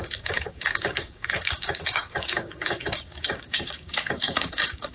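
Foil wrapper of a Pokémon booster pack crinkling in faint, irregular little crackles as fingers pick and pull at it, struggling to tear it open.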